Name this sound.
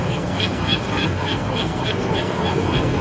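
bird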